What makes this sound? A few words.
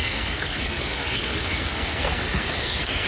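insect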